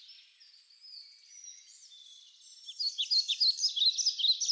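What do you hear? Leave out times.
Small songbird singing.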